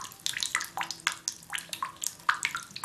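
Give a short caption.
Bathtub tap dripping into shallow bath water: a quick, irregular patter of small drops plinking.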